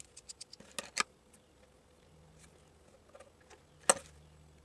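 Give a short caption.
Small Phillips screwdriver backing the tiny screws out of small plastic RC servo cases: scattered light clicks and ticks of driver, screws and plastic, with a few sharper taps.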